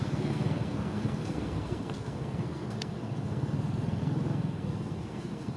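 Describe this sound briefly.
Steady low rumble of motor traffic.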